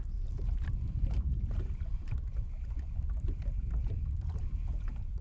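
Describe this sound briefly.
Wind buffeting the microphone with a steady low rumble, over water on a boat, with scattered small clicks and ticks throughout.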